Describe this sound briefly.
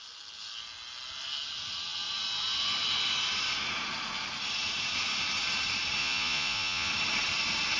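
Motorbike riding along a paved street, heard from the rider's helmet.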